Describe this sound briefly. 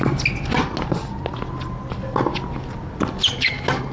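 Tennis ball bouncing on a hard court and being knocked about between points: a scatter of sharp pops, often two or three close together, over a faint steady hum.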